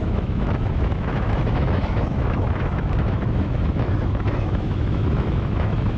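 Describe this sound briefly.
TVS Apache RTR 180's single-cylinder engine running steadily at highway speed, under heavy wind noise rushing over the helmet-mounted microphone.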